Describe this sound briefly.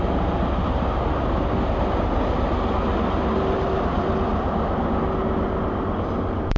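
Grand Central diesel passenger train pulling out of the platform.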